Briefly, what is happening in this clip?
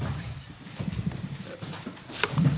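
Bumps and knocks on the table microphones as people shift papers and chairs at a panel table.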